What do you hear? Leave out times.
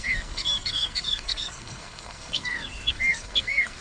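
Chalk-browed mockingbird singing a varied run of short chirping notes.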